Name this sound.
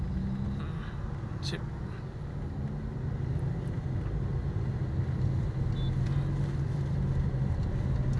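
car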